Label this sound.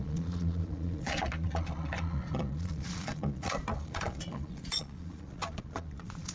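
car strut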